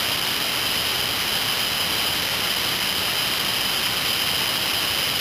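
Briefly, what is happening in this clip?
Steady loud rush of wind and road noise on a microphone mounted on a moving Kawasaki ZR-7S motorcycle, with a constant high whine over it. No change in engine pitch stands out through the curves.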